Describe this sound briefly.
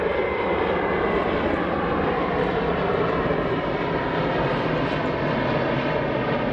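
Airbus A330-200 twin-engine jet airliner at take-off power climbing away.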